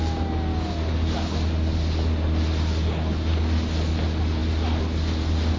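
Motor launch's engine running steadily with a low hum, over the rush of water and wind buffeting the microphone.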